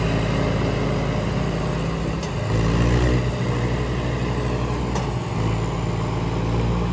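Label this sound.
tractor engine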